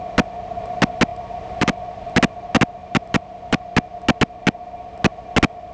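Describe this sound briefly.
Steady electrical hum with frequent, irregular loud clicks and crackles of static on the aircraft's intercom and radio audio feed.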